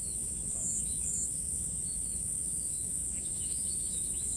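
Waterside ambience: a steady, high-pitched insect drone with faint, scattered bird chirps over a low background rumble.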